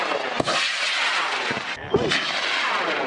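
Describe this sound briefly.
High-power rocket motor roaring as the rocket lifts off and climbs away, the sound growing duller as it recedes.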